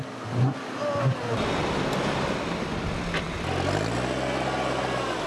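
Off-road 4x4 driving through water: the engine running under load with water churning and splashing around the wheels. About four seconds in, a steady engine note rises in pitch and then holds.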